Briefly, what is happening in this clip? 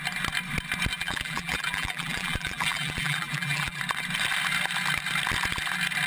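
Shelled corn pouring from a Claas combine's unloading auger into a grain cart, a continuous rushing hiss with a dense patter of kernels striking the camera.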